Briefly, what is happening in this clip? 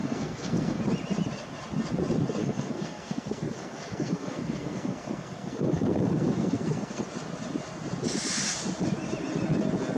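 WAP-7 electric locomotive hauling a passenger train on approach: wheels rumbling and clacking over the rails.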